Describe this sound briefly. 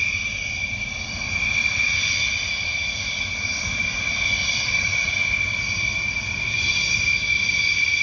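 Dassault Rafale fighter's twin M88 turbofan engines running at taxi power: a steady high-pitched turbine whine over a low rumble.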